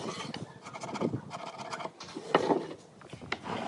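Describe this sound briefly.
Wooden boards and a steel square being handled and set down on a workbench while timber is marked out: irregular knocks and clicks of wood and metal on the bench top.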